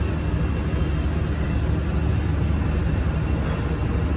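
Steady low rumble and hum of background noise, without any distinct sounds standing out.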